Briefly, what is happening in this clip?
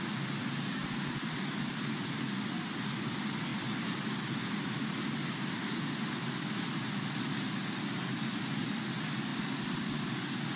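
Whitewater rapids rushing, a loud, steady, low rush of water that does not change.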